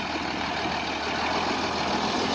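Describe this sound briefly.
Mercedes-Benz Unimog's diesel engine running at low speed as the truck draws close, a steady low hum that grows slowly louder.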